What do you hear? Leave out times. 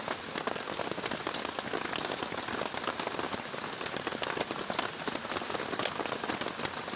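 Heavy monsoon rain pattering on tent fabric, heard from inside the tent: a dense, even patter of countless drops that keeps up without a break.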